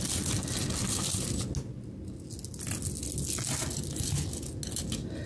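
Hands rummaging through a pile of charm bracelets: rustling with scattered light clicks and one sharper click, going quieter for about a second partway through.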